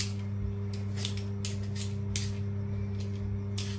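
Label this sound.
vegetable peeler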